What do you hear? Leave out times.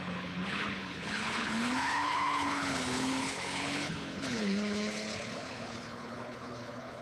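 BMW E36 328 coupe's straight-six revving hard as it drifts through a cone slalom, its pitch rising and falling.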